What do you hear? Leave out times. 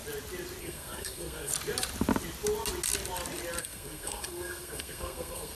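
Plastic building-brick toy pieces being handled and pressed together as a claw arm is fitted back onto a toy tractor.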